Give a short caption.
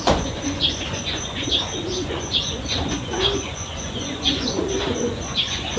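Chickens clucking and calling, several short arched calls spread over the stretch, over a busy chirping of small birds.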